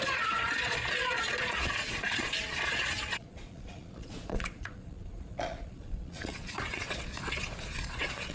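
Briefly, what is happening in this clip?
Metal spoon clinking and scraping against a glass mixing bowl while stirring flour into yeast water to make a thick dough, in many short, irregular clicks.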